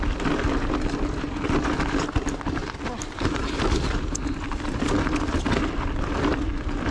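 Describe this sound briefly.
Chainless mountain bike coasting downhill on a rocky dirt trail: continuous wind noise on the rider's camera microphone with tyre rumble and frequent knocks and rattles from the bike over rough ground.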